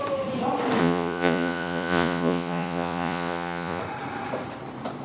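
Hitachi GTO-VVVF inverter of a Kintetsu 1026 series electric train whining and falling steadily in pitch as the train slows to a stop. The whine cuts off with a click about one and a half seconds in, and a short higher tone and another click follow.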